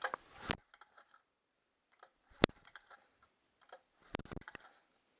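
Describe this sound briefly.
Clicks and short rattling bursts from a 1999 Honda 8 hp two-cylinder four-stroke outboard turned over by hand on its recoil starter, plugs out, for a compression test. Several brief pulls.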